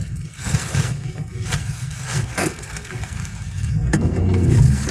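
Steady low rumble of a car driving slowly, heard from inside the cabin, with several brief louder swishes from motorcycles passing close outside the window.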